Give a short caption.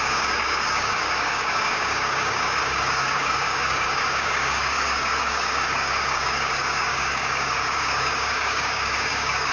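Diesel engine of a Stewart & Stevenson LMTV military truck running steadily as the truck moves slowly forward.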